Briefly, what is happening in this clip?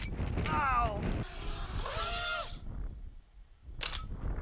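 A man's voice in several short phrases with strongly swooping pitch, words not made out, over heavy wind buffeting the microphone.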